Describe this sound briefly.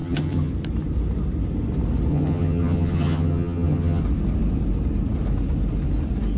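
Airbus A319 cabin noise from a seat over the wing during landing: a steady low roar of engines and airflow with a few faint clicks and rattles.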